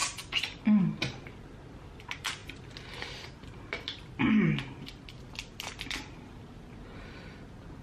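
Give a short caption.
Shell being peeled by hand off a large boiled, butter-sauced shrimp: a run of sharp crackles and clicks with some wet tearing.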